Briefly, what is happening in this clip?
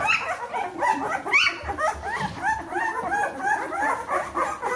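Two-week-old Bernese Mountain Dog puppies squeaking and whimpering: many short, high squeals overlapping without a break.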